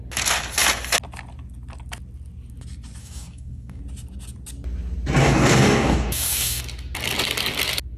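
A few short bursts of rustling and scraping from baking work with batter, a loaf tin and parchment paper, the loudest about five seconds in.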